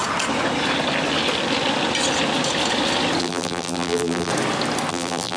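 Steady sizzling hiss of food frying at a street-food stall, with scattered faint clicks over it.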